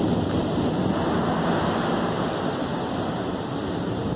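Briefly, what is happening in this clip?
Surf breaking on a beach with wind buffeting the microphone.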